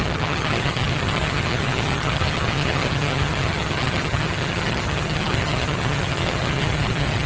Werden, Essen, Deutschland - essen, werden, brehm island, pedestrian bridge
Auf einer hölzernen Fussgängerbrücke zur Brehminsel in Essen Werden. Die Klänge der vorbeigehenden Spaziergänger, das Plätschern eines kleinen Wehrs unter der Brücke, ein Fahrrad und im Hintergrund die Motorengeräusche der Hauptverkehrsstraße, die hier viel von Motorradfahrern genutzt wird.
On a wooden pedestrian bridge. The sound of passing by strollers, water sounds from a smalll dam undernetah the bridge and a bicycle. In the background motor sounds from the street traffic.
Projekt - Stadtklang//: Hörorte - topographic field recordings and social ambiences